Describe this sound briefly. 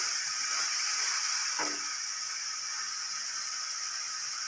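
Chopped onions sizzling in oil in an aluminium kadai, a steady hiss, with a wooden spatula scraping and tapping the pan a few times.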